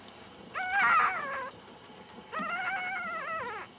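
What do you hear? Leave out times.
Fur-farm animals in wire-mesh cages.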